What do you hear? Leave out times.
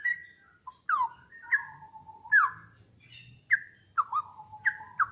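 Straw-headed bulbul (cucak rowo) singing: loud, rich whistled phrases of quick notes sweeping down and up, one after another with only brief pauses.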